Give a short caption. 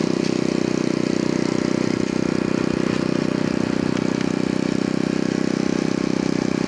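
Electric centrifugal juicer running continuously at full speed, a steady loud motor hum, as fruit is pushed down its feed chute.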